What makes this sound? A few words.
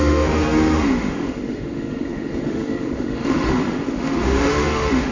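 pole saw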